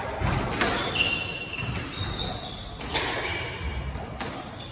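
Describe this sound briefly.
Squash rally.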